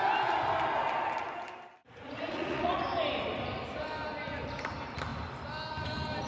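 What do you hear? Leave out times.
Basketball game in a large hall: a ball bouncing on the wooden court, mixed with players' voices calling out.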